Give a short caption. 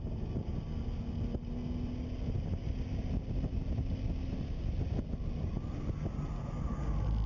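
Nissan GT-R's twin-turbo V6 heard from inside the cabin under hard track driving, its pitch rising several times as it pulls through the gears and breaking off at each shift, over steady road and wind noise.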